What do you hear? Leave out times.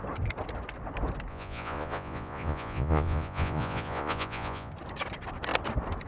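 Hand tools and engine parts clicking and knocking as work is done under the hood: irregular light taps and clinks.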